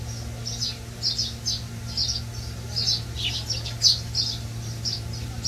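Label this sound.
bird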